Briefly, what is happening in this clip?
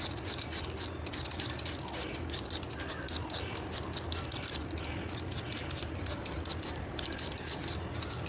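A small hand blade peeling a raw potato: quick, repeated scraping strokes as the skin is shaved off in strips.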